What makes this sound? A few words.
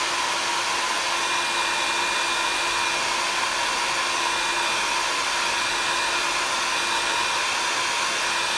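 hair dryer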